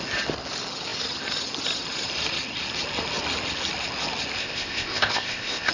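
Spinning reel being cranked at a steady pace, its gears ticking evenly about five times a second, as a hooked hairtail is wound in.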